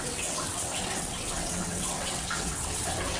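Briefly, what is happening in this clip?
Steady rain falling, a constant hiss with scattered drops pattering through it.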